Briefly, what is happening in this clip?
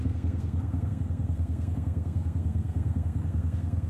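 Honda Monkey 125's single-cylinder engine running through its Yoshimura exhaust, with the MNNTHBX intake fitted.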